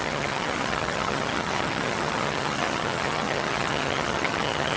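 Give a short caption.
Steady rushing of a shallow mountain river flowing over a stony bed.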